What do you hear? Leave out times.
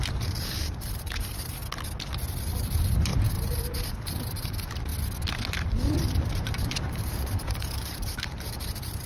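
Aerosol spray-paint can being shaken, its mixing ball clicking, and spraying paint with a hiss, with scattered sharp clicks throughout.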